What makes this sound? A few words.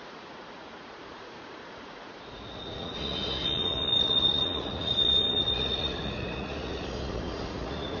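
freight train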